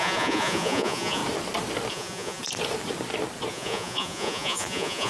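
Close-up chewing of a white chip macadamia nut cookie: faint crunchy mouth sounds, with two sharper clicks, one nearly two and a half seconds in and one about four and a half seconds in.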